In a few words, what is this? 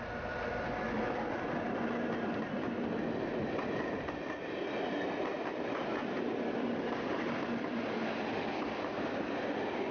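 diesel train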